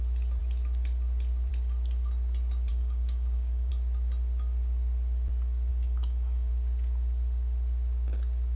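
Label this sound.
spoon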